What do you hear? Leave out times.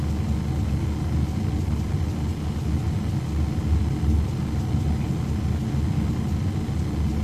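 Steady low rumble with a faint hum, unchanging throughout.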